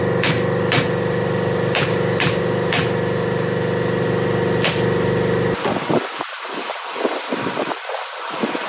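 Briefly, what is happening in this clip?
Pneumatic nail gun firing nails into pine framing: about twenty sharp shots, some in quick pairs, spread irregularly.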